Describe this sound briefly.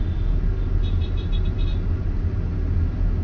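Car driving in slow traffic heard from inside the cabin: a steady low engine and road rumble. Several times a high, rapidly pulsing buzz cuts in over it.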